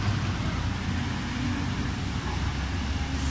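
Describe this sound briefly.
Diesel engines of a Caterpillar tracked excavator and a ten-wheel dump truck running steadily.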